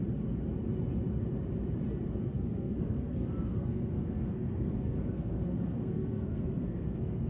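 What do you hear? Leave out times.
Steady cabin noise of an Airbus A330-200 airliner in descent, heard from a window seat over the wing: a deep, even drone from the airflow and its General Electric CF6 turbofan engines.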